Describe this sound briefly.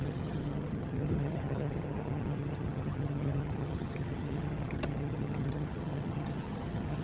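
Steady wind rumble on the camera microphone.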